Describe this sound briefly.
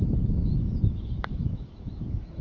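Wind buffeting the microphone in a steady low rumble.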